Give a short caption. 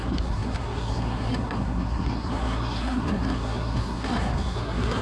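Traxxas TRX-4 RC crawler's electric motor and geared drivetrain whining steadily as the truck crawls at the rubble.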